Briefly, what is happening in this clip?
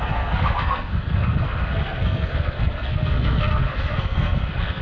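Brushless motor of a Pro Boat Blackjack 42 RC catamaran running on 8S, a high whine that rises and falls in pitch as the throttle changes while the boat runs across the water.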